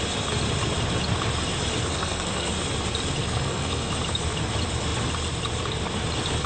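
Portable bandsaw mill running steadily as its band blade cuts through a log, with the low hum of the mill's engine under the sawing noise.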